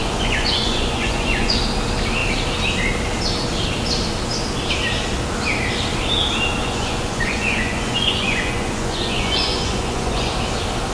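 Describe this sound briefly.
Birds chirping and calling in many short, irregular notes, over a low steady rumble.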